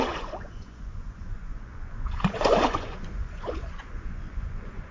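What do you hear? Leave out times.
Water splashing in three short bursts: a hooked carp thrashing at the surface as it fights the line.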